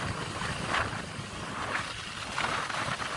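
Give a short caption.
Small Honda motorbike engine running steadily on the move, under a steady rush of wind and road noise.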